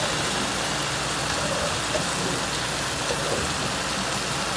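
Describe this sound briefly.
Beef, potatoes and vegetables sizzling in a hot metal pot, an even steady hiss.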